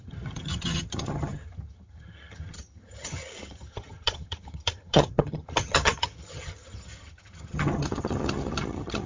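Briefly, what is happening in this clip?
Knocks, clicks and rattles from raising a pop-up truck camper's roof, with the gas-strut shocks taking up the weight.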